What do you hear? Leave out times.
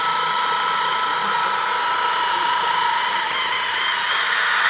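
Lux Modellbau model track-cleaning and rail-grinding wagons running past, their small electric motors spinning the cleaning and grinding heads with a steady whirring rattle.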